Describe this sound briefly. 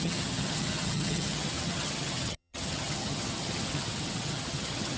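Steady rushing outdoor noise with no distinct events.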